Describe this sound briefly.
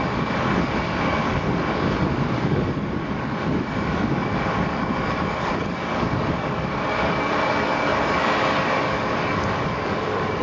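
Engines and machinery of a rail-lifting work train running steadily, with steady whining tones over the engine noise.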